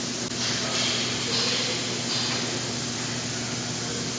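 Steady hiss of background noise with a faint low hum under it, and a few short, brighter hissing sounds in the first half.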